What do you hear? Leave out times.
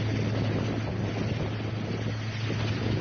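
Wind buffeting the microphone of a moving motorboat, over a steady low engine drone and the rush of water.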